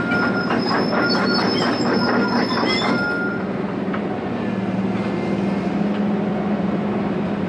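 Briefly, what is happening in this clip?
CAT excavator with a demolition grab tearing down a building: its engine runs steadily while debris clatters and crashes.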